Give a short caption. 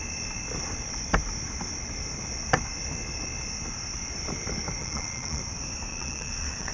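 Scattered clicks and knocks of hands twisting a bulb socket into a 2002 Chevrolet Impala's license plate lamp housing.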